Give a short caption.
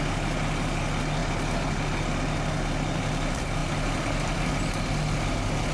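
Large diesel fire truck engine idling steadily.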